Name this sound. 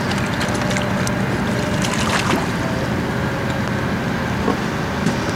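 fish splash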